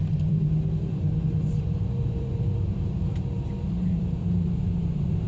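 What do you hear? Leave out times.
Motor vehicle engine and road rumble, a loud steady low drone heard from a moving vehicle.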